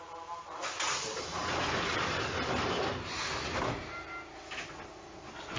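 Sliding doors of an Enshu Railway 1000-series electric train closing: a click, a hiss of air for about three seconds, then a sharp thump as the doors shut.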